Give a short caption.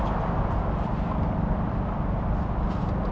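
Handball rally: sharp slaps and knocks of a small rubber handball struck by gloved hands and hitting the concrete walls, scattered irregularly.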